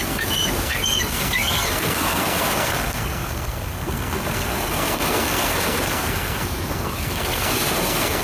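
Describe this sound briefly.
Small lake waves washing in over a rocky cobble shore.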